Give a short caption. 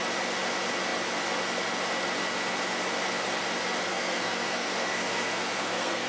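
Steady hiss with a faint, thin high tone held at one pitch and no sudden sounds.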